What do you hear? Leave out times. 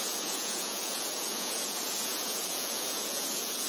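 Swollen river in flood.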